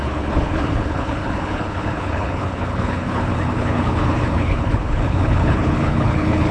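Diesel engine of a four-axle tipper truck running steadily while its hydraulic ram raises the tipper body.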